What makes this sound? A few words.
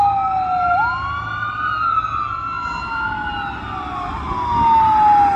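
fire engine siren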